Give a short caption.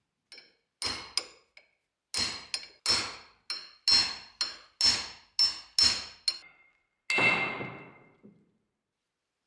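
A drill press spinning a pink abrasive stone against a steel hammer head, winding down.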